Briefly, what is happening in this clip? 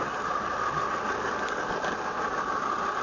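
Boat engine running steadily, a constant hum, with a couple of faint clicks.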